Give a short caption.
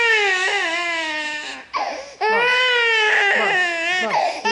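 A baby crying hard.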